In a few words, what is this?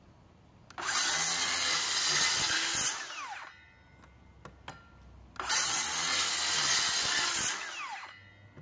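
circular saw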